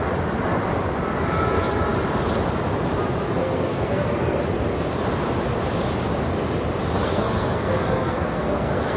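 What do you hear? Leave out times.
Empty grain hopper wagons of a freight train rolling past, a steady rumble of steel wheels on rail. Short, faint squeals come through now and then.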